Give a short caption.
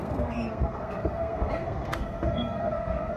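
A JR East E233 series 0 electric train running, heard from on board: a continuous rumble of wheels on rail with a steady hum and scattered sharp clicks.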